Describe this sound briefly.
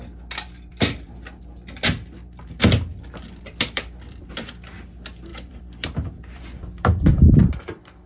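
Hard plastic parts of a standing garment steamer clicking, knocking and rattling as they are handled and snapped together during assembly, including the hose being fitted onto the base.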